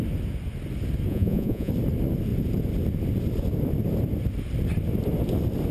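Wind buffeting the camera's microphone: a loud, steady, low rumble that grows a little stronger about a second in.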